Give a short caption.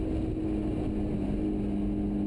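Interior sound of a 2004 Honda S2000's 2.2-litre inline-four engine at speed on a track lap, its pitch climbing and dropping repeatedly as the driver works through the gears and brakes for corners, over a steady haze of tyre and wind noise inside the cabin.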